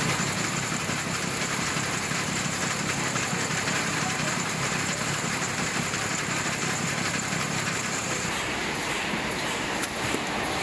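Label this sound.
apron making machine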